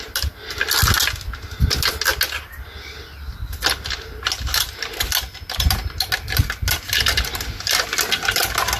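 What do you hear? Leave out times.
Steel chainsaw chain clinking and rattling as its loose links are handled and worked around the drive sprocket and onto the bar.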